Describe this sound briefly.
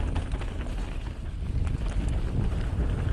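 Wind buffeting the camera's microphone over the rumble of a full-suspension mountain bike (Giant Trance Advanced) rolling fast down dirt singletrack, its knobby tyres on dirt and leaves and many short rattles and knocks as it rides over roots and rocks.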